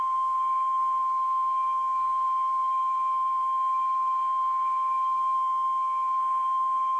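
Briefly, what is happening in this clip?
Broadcast line-up test tone: a steady 1 kHz sine tone played with colour bars to set audio levels. It holds one unchanging pitch at a constant loud level, with a faint low hum beneath it.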